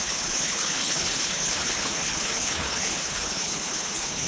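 Cloud-forest trail ambience: a steady broad hiss, with a steady high-pitched hum over it and faint high chirps about once a second.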